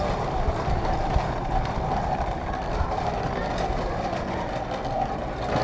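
Hard plastic wheels of a child's ride-on toy rolling over concrete, a steady rumble with occasional small clicks.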